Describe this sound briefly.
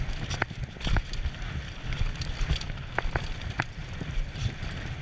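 Mountain bike riding down a dry dirt trail: steady rumble of wind buffeting and trail vibration on the bike-mounted camera's microphone, tyre noise on the dirt, and scattered sharp rattles and clicks from the bike over the bumps.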